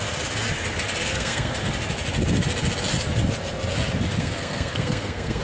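A row of 440-class two-stroke racing snowmobiles idling steadily together on the start line before the green.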